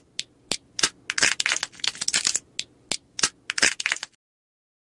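Squirrel cracking and gnawing a nut: an irregular run of dry cracks and crunches in uneven clusters that stops a little before four seconds in.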